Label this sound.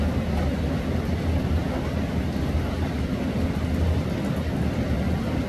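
rain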